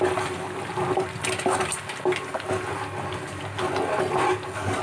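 Thick tamarind and jaggery mixture bubbling in a nonstick pan as a wooden spatula stirs it, faint, with a few light clicks and taps scattered through.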